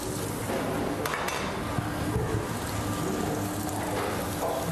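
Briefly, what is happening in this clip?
Dry-aged beef steak sizzling steadily as it sears in a hot ridged grill pan.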